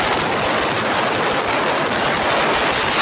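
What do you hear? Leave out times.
Loud, steady wind rush buffeting a phone microphone on a moving motorcycle, blended with engine and road noise.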